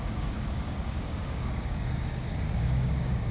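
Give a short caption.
Parked fire apparatus engines idling: a steady low rumble that swells a little and eases off, with no sharp events.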